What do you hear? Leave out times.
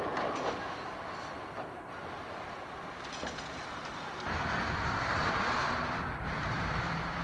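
An old Amsterdam articulated tram rolling past close by, its wheels clattering over the rail joints and points of a street junction.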